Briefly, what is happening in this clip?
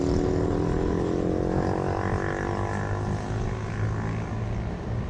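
A motor vehicle engine in passing traffic speeds up.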